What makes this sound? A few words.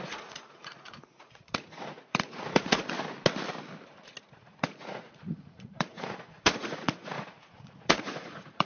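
shotgun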